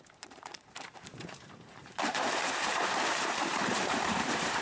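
A horse's hoofbeats cantering, then about two seconds in a sudden loud, continuous splashing as it gallops into and through a cross-country water jump.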